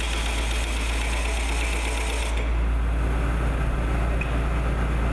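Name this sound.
power wrench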